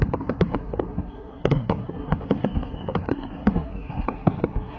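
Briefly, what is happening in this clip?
Aerial firework shells bursting in quick succession.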